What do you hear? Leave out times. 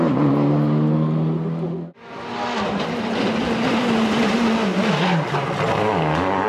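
Rally cars at full throttle, one after another, engines revving hard and climbing in pitch through quick upshifts.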